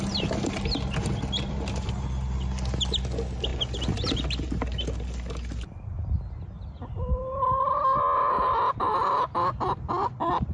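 Young chicks peeping in a brooder, a crowd of short rising chirps over a steady low hum. After a cut, an adult chicken calls loudly in drawn-out notes for a few seconds, breaking into shorter clucks near the end.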